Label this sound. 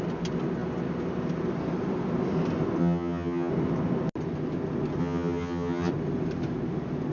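van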